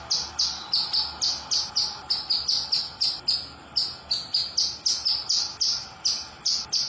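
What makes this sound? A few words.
prinia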